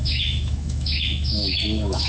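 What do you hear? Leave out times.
A small bird chirping repeatedly, quick high chirps that each drop in pitch, often in pairs, over a steady low hum.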